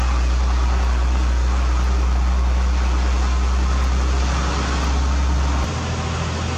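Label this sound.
diesel engine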